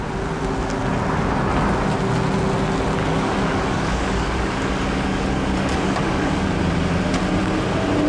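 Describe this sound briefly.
A car approaching: its engine and tyre noise grow steadily louder.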